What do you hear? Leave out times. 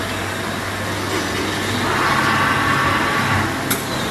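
Steady low hum of machinery in a workshop.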